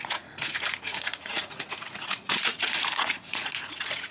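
Aluminium foil being crumpled and folded by hand, a run of irregular crinkling rustles.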